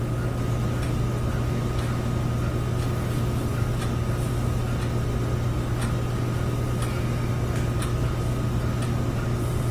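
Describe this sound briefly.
8mm movie projector running.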